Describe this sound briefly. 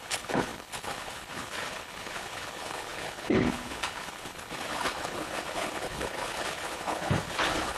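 Handheld electric power tool trimming a plywood engine bed.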